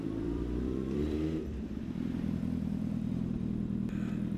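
Suzuki Hayabusa's inline-four engine revved, its pitch rising for about a second and a half, then settling back to a steady idle.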